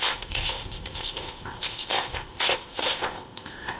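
A folded sheet of paper being unfolded and handled, with a string of irregular crackles and ticks that die away near the end.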